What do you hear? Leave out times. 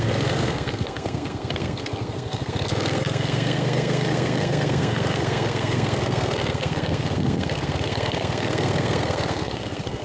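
Motorcycle engine running at low speed on a rough dirt track, the throttle opening and easing off several times so the engine note rises and falls.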